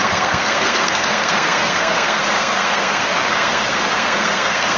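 Heavy cyclone rain pouring steadily: a dense, even hiss with no let-up.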